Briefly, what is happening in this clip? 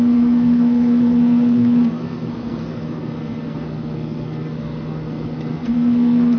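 Sharp Comfort Touch window air conditioner running with a loud steady hum.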